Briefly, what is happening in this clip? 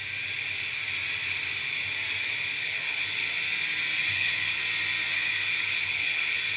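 Snowmobile riding along a trail, heard from on board: the engine running steadily under a constant high hiss and whine, with small rises and falls in pitch now and then.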